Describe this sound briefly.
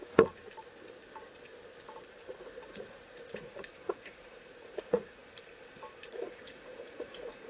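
Underwater sound picked up through a spearfisher's camera: scattered sharp clicks and crackles over a low hum.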